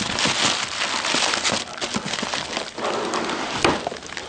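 Rustling and crinkling handling noise, full of small irregular crackles, with one sharp click about four seconds in.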